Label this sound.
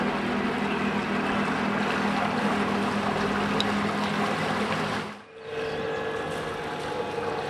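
bow thruster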